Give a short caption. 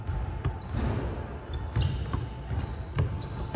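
Basketball dribbled on a hardwood gym floor, a string of bounces, mixed with sharp high sneaker squeaks as players cut and drive.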